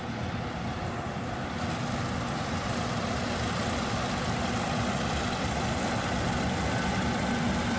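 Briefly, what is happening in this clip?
Kukje KC100 six-row rice combine harvester running while cutting and threshing rice: a steady engine drone with a constant hum over the rush of the threshing machinery.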